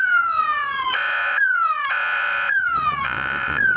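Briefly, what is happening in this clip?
Police car sirens sounding together as the cruisers pass: pitch sweeps falling over and over, broken by short blasts of a steady horn-like tone.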